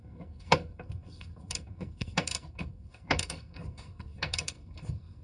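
Hand ratcheting wrench clicking in short runs about once a second as 12 mm nuts are turned down by hand, snug plus a sixteenth of a turn.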